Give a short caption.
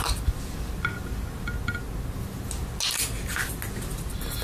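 Makeup being crumbled by hand into an empty glass dish: scattered crunches and scrapes with light taps and clicks on the glass, at irregular intervals.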